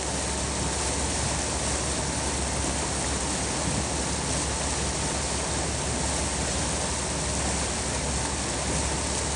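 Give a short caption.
Passenger boat under way: a steady rushing of wake water and wind over a low, even engine drone.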